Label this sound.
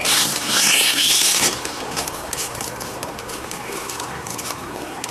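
RC car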